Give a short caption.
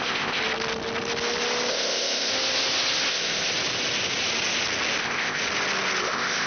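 Motorcycle engine at track speed heard from an onboard camera, buried under heavy wind rush on the microphone.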